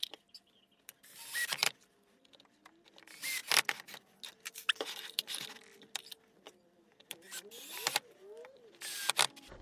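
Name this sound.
cordless drill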